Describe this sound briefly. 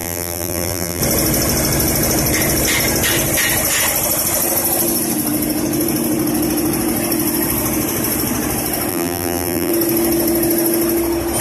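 Engine running steadily at a constant speed.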